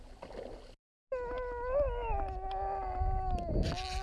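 A long, howl-like call starts a little over a second in, wavering in pitch at first and then held on one pitch for about two seconds. A short rush of noise comes near the end.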